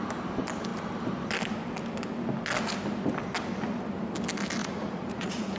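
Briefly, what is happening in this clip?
Vinyl wrap film being worked onto a car bonnet by hand: scattered crackles and clicks.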